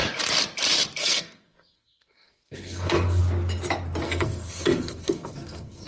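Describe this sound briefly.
Hand tools on the pickup's rear shock absorber mounting bolts: a ratchet wrench clicking in short, even runs, mixed with metal clinks and knocks, broken by brief silent gaps.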